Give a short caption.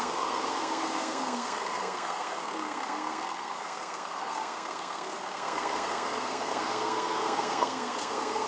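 Cat 424B backhoe loader's diesel engine running as the machine drives through soft mud, its pitch rising and falling several times as the throttle works.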